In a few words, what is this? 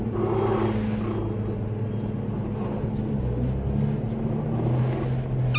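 puppy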